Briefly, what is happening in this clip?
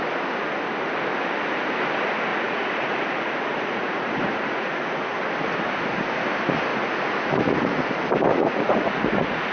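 Strong wind and breaking surf.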